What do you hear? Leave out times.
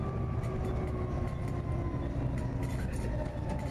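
Volvo B7TL double-decker bus heard from inside the passenger saloon: the six-cylinder diesel drones steadily under a transmission whine that rises in pitch.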